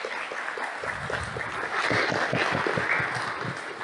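Audience applauding: a room full of hands clapping, swelling about halfway through and dying down near the end.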